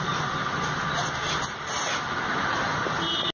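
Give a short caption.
A steady low hum over even background noise.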